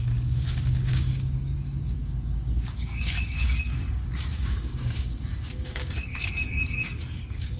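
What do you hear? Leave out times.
Romaine lettuce leaves snapped off and rustled by hand, a string of small tearing snaps and crinkles.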